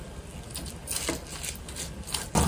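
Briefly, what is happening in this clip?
Metal fork clicking and scraping against a glass container while mashing milk-soaked Weetabix.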